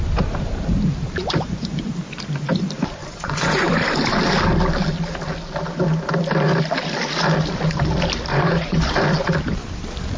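Canoe paddling on a lake: a paddle dipping and pulling through the water in uneven strokes, with splashes and water swishing along the hull.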